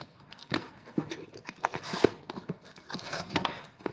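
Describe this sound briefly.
A taped cardboard parcel being pulled open by hand.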